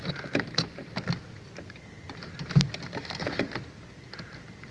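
Irregular light clicks and knocks of hands handling the wiring and plastic connectors in a ceiling cassette air conditioner's control box, with one louder knock near the middle.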